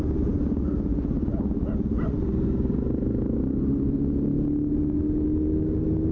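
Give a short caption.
Honda CBR650F's inline-four engine running on the move at steady cruising revs. Its pitch slowly rises and falls with the throttle, with a few short dips that mark gear changes.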